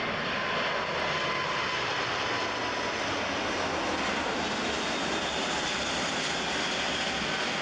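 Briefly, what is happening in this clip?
Engines of an Etihad Airbus A380 (four Engine Alliance GP7200 turbofans) running at takeoff power as the jet climbs out overhead.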